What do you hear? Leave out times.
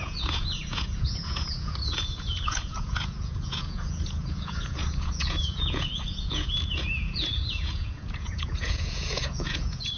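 Close-up chewing and crunching of food.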